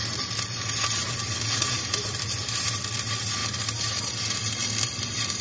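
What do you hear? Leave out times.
Stick (shielded metal arc) welding: the electrode arc crackling and sizzling steadily on heavy steel, with a steady low hum underneath.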